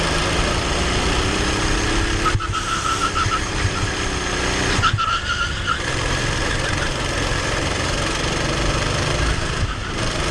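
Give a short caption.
Racing kart engine heard from on board, revving up along the straights and dropping back sharply when the driver lifts for the corners, several times over.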